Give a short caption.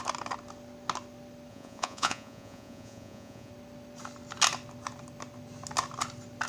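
Compact cassettes and their clear plastic cases clicking and clacking as they are handled and opened: irregular sharp plastic clicks, some in quick clusters.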